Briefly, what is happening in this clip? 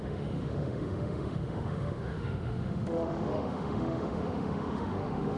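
Steady background noise of road traffic with voices mixed in.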